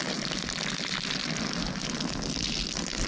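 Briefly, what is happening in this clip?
A man urinating onto dry grass and brush: a spattering, hissing stream that grows steadily louder.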